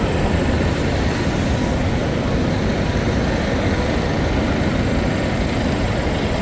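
Steady city street background noise: an even, low rumble of distant traffic and general urban hum, with no distinct events.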